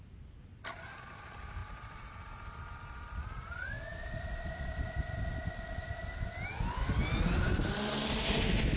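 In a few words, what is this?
drone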